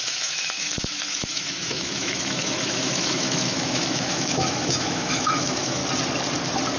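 Tadka of chopped onion, garlic, green chilli and curry leaves sizzling steadily in hot oil in a steel pan, stirred with a metal ladle that clicks against the pan a few times.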